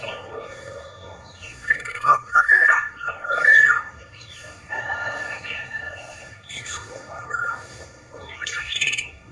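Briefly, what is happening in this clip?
A black-naped oriole (Sumbawa kepodang) calling vigorously in a series of short bouts: quick falling whistles, rattling trills and harsh, nasal notes.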